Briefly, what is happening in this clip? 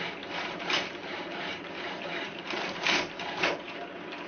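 Belt-driven power hacksaw running.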